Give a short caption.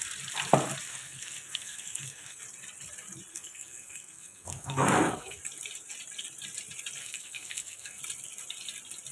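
Egg-soaked bread cubes sizzling steadily in olive oil in a nonstick frying pan.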